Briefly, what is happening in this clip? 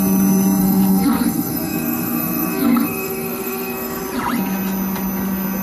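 Stepper motors of a LowRider 3 CNC plasma table whining as the gantry and torch carriage trace an octagon in a dry run. The whine holds steady pitches.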